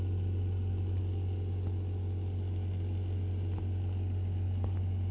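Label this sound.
hum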